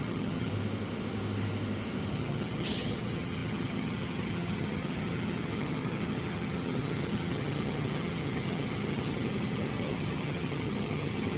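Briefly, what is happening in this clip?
Steady hum of heavy machinery.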